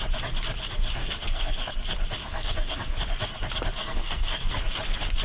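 Dog panting, over a steady low rumble.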